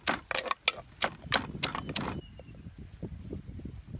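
Wooden pestle pounding long beans in a stone mortar: a regular run of about eight knocks, roughly three a second, that stops about two and a half seconds in.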